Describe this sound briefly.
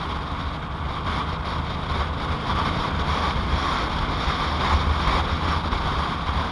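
2007 Yamaha Royal Star Tour Deluxe's V4 engine running steadily while the motorcycle is ridden, with wind rushing over the microphone.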